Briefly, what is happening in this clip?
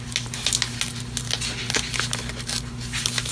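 A paper sticker sheet being handled.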